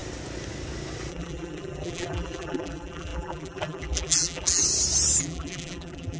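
Muddy floodwater running steadily, with a short, loud hissing splash about four and a half seconds in.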